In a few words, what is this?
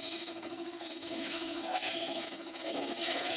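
spray gun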